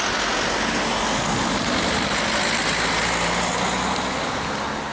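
A car driving past close by on the road, its tyre and engine noise swelling to a peak in the middle and fading away near the end.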